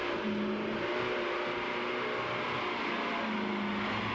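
Heavy diesel engines of a Kobelco excavator and a loaded truck running and revving, the truck pulling through deep mud; the engine note shifts a little in pitch.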